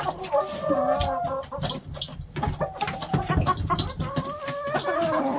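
Domestic hens clucking and calling in drawn-out, wavering notes for several seconds, with scattered knocks and rustles.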